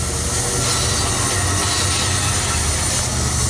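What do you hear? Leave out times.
Capitol Corridor passenger train rolling on the rails: a steady low rumble of wheels and cars that grows gradually louder.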